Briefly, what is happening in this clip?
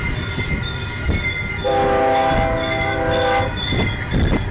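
Loaded coal hopper cars rolling past on steel wheels, with a steady rumble and a continuous wavering, high-pitched squeal of wheels against the rail.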